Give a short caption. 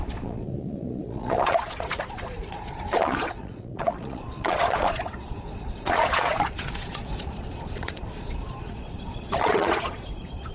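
Fish splashing in shallow floodwater.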